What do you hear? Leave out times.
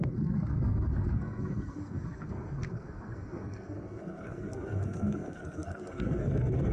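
A scuba diver's regulator breathing heard underwater.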